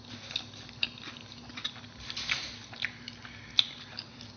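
Close-miked chewing of a cheesy cheeseburger slider: quiet, wet mouth clicks and smacks, scattered irregularly. The sharpest comes about three quarters of the way through.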